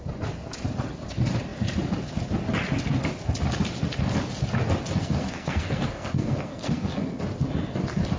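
Hoofbeats of a ridden Gypsy cross gelding: a steady run of soft, low thuds, several a second, from hooves striking dirt arena footing.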